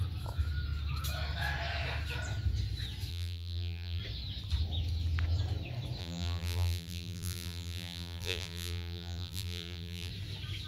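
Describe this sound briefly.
Chickens clucking over a steady low rumble, with scattered small clicks.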